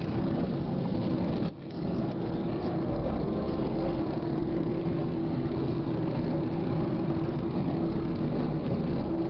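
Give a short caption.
Jet airliner cabin noise in flight: the steady rush of engines and airflow, with a constant low hum.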